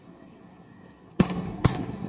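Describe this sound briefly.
Aerial firework shells going off.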